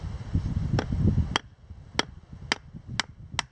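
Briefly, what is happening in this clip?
Wooden baton striking the spine of a knife driven into a piece of cedar, splitting off a flat plank.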